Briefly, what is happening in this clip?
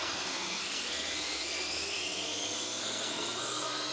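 Arrma Limitless RC car's Castle 2028 800kV brushless motor and drivetrain spinning up on a roller dyno.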